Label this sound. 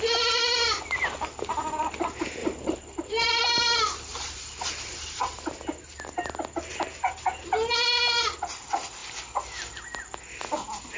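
chicken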